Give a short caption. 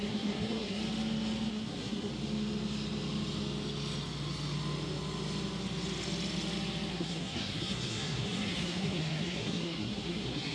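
A pack of front-wheel-drive race cars running hard around a dirt oval, their engine notes wavering up and down as they go through the turns.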